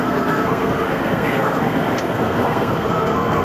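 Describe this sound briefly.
Police car siren wailing.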